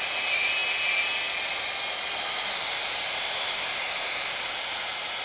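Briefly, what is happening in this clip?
Rockwell Speedmatic hand router running at speed with a steady high whine while a round-point bit cuts letters freehand into a white oak beam.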